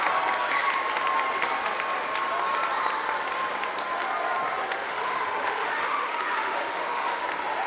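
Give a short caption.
An audience applauding steadily, the clapping dense and unbroken throughout.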